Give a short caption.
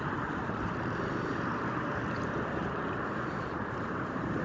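Steady wind noise on the microphone over open water.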